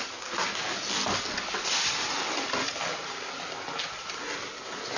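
Footsteps and scuffs on a wooden floor littered with papers and debris: a few irregular knocks and scrapes, the loudest about two seconds in.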